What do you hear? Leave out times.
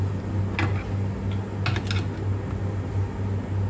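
A few small, sharp clicks and ticks of a screwdriver turning in the brass adjusting screw of a Druck pressure relief valve.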